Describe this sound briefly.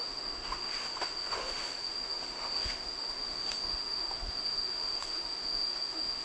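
Flowing stream water with footsteps wading and sloshing through shallow muddy water, and a few sharp snaps or knocks as a person pushes into bushes on the bank.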